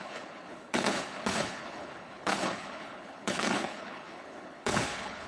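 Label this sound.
fireworks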